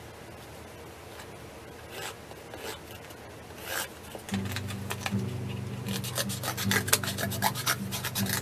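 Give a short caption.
Scissors cutting through corrugated cardboard, a rasping, crunching run of snips in two main spells of quick cuts.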